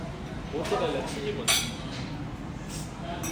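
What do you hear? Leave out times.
Metal knives and forks clinking and scraping against ceramic plates as food is cut, with several sharp clinks spread through.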